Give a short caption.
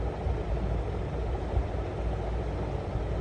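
Steady low rumbling background noise with a few soft thumps.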